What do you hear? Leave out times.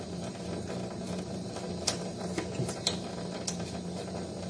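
A thin stream of tap water running into a stainless-steel sink, with scattered clicks and scrapes as a knife peels a mango, over a steady low hum.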